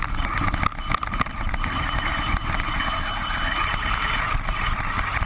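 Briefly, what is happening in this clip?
Traxxas E-Revo electric RC monster truck driving through snow, heard from a GoPro mounted on it: a steady motor and drivetrain whine over a rush of noise from the tyres and the spraying snow.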